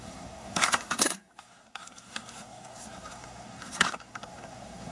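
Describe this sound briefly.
Loose steel tools and valve-grinding pilots and stones clinking and rattling in a steel toolbox as a hand rummages through them.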